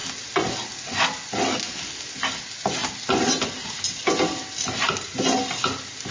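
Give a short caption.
A wooden spoon stirring and scraping risotto rice, chorizo and shallots around a frying pan, over a steady sizzle of hot oil.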